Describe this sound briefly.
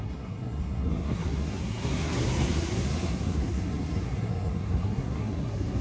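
Ocean surf washing over a rock shelf, with two surges of breaking water.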